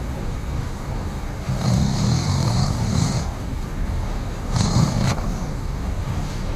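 A man snoring as he dozes, two snores: a long one about one and a half seconds in and a shorter one about four and a half seconds in.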